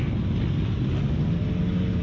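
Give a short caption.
Motorcycles running on the road: a loud, steady rushing noise with an engine note that rises and falls.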